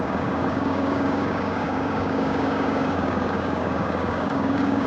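Motorcycle engine running at a steady pace on a climb, its hum growing a little stronger about four and a half seconds in, over a steady rushing noise.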